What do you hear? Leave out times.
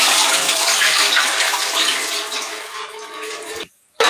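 Tap water running and splashing into a steel bowl of raw chicken pieces in a stainless steel sink as the chicken is washed.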